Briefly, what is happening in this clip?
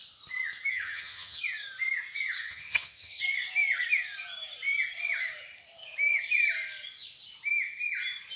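Several small birds chirping steadily, short quick notes repeated over and over.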